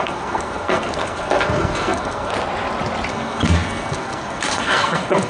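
Clear plastic bag rustling and crinkling as a turbocharger is unwrapped and handled, with scattered clicks. A dull thump comes about three and a half seconds in, and a few sharp clicks near the end.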